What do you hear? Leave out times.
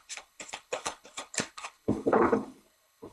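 Oracle card deck being shuffled by hand: a quick run of soft card slaps and rustles.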